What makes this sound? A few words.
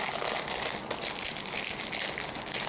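cellophane wrapper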